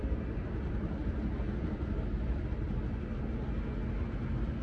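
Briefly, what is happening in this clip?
O gauge model train running on the layout's track: a steady rolling rumble that holds level throughout.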